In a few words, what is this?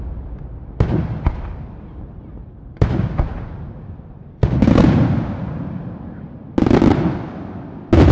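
fireworks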